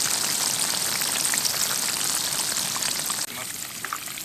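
Battered bluegill fillets deep-frying in hot oil: a dense, crackling sizzle that turns quieter about three and a half seconds in.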